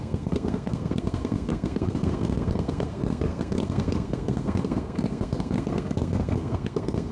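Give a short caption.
Fireworks fired in a rapid, unbroken barrage: many launches and bursts in quick succession, a dense stream of pops and bangs with no pause.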